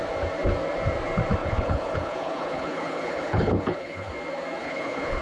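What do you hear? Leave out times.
A small electric motor runs steadily with a whining hum.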